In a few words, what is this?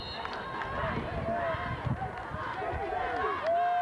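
crowd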